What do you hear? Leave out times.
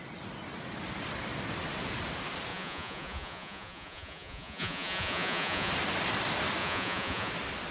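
Low wind rumble on the microphone.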